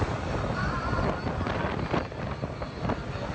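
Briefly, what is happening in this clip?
Wind buffeting the phone's microphone on the open deck of a fast-moving jet boat, a loud, gusty rumble, with the boat's running noise mixed in underneath.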